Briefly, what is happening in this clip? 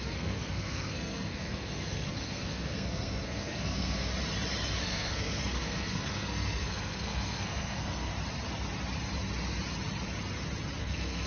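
Steady hiss of compressed air from a gravity-feed paint spray gun over the low, even noise of a spray booth's ventilation running.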